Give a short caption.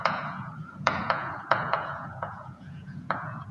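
Chalk writing on a chalkboard: about a dozen sharp taps, irregularly spaced, with scratchy strokes between them.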